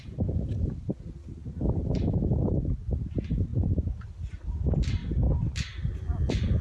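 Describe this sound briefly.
Wind rumbling on the microphone.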